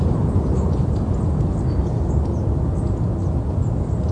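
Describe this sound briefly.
Steady low background rumble of outdoor ambience.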